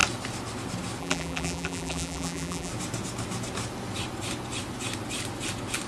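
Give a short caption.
A cloth wiping and rubbing over a laptop motherboard to clean old thermal paste off the processor and graphics chip with isopropyl alcohol: faint rubbing with many light scratchy ticks.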